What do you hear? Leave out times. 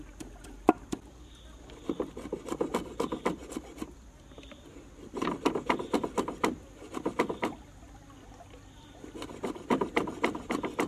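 Cleaver chopping on a wooden cutting board through ginger and red chilies.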